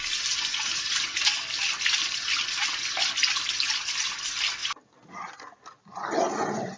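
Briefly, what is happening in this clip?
A bathroom sink tap running, water pouring and splashing into the basin while a dog washes its paws under the stream, with a few short breaks.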